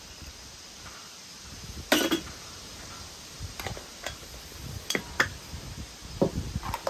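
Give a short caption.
Clinks and knocks of enamelware and utensils while coffee is fixed in an enamel mug.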